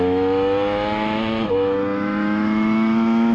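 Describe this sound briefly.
2015 Yamaha R1M's crossplane inline-four at full throttle, heard onboard.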